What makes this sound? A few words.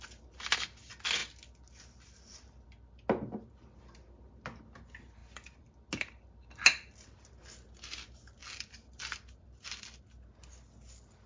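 spice grinder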